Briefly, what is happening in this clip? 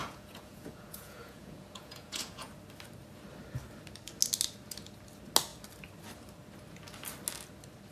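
Plastic Lego bricks being handled: scattered sharp clicks and taps as pieces are picked from a pile and set down on a wooden table.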